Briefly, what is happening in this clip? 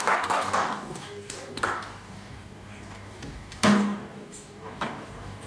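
A small group applauding.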